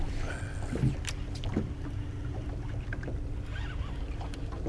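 Small aluminum jon boat sitting on open water: a steady low rumble and water moving against the hull, with a faint steady hum and a few light clicks near the start.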